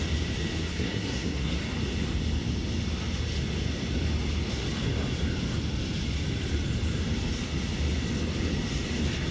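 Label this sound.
freight train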